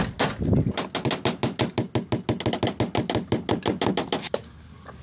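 A fast run of sharp knocks, about seven a second, typical of a hand tool striking repeatedly; it stops suddenly about four seconds in.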